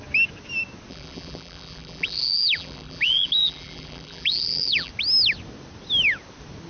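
Sheepdog handler's whistle commands to a working Border Collie: a series of shrill single-note whistles, some short and some long, each sliding up and then falling away.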